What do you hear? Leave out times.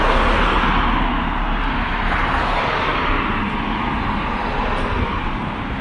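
Street traffic: a vehicle passing close by.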